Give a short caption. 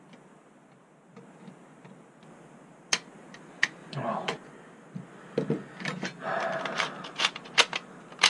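Small metal parts of a 3.5-inch floppy drive clicking, tapping and rattling as the drive is reassembled by hand.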